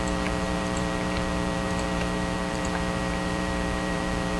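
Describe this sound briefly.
Steady electrical mains hum with many overtones, picked up by the recording microphone, with a few faint clicks scattered through it.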